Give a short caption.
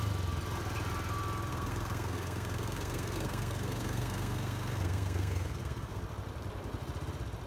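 Motorcycle engine running at low road speed, its low note rising and easing as the rider opens and closes the throttle.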